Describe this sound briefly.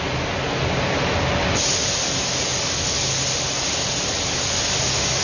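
Compressed air hissing from a paint spray gun in long trigger pulls, stopping briefly a few times, over the steady drone of the paint booth's air-handling fans.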